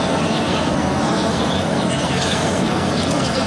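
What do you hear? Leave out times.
Steady low rumble of outdoor background noise, with faint, short bird chirps scattered throughout.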